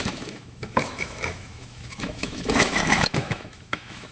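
Gloved hands handling a two-stroke ATV's carburetor slide, needle and spring: irregular clicks, small metal knocks and scraping and rustling noises, over a faint low steady hum.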